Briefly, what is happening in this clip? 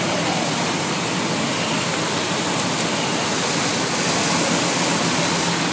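Steady rushing noise with a constant low hum underneath, from fire apparatus running at a fire scene.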